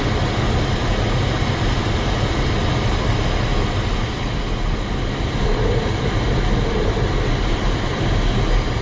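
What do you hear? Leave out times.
Steady rushing airflow noise inside the cockpit of an ASW 20B sailplane gliding in flight, heaviest in the low rumble. The glider has no engine, so this is the sound of air passing over the canopy and fuselage.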